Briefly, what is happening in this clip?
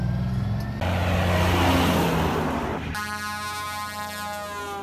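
A vehicle engine revving up with a swelling rush of noise.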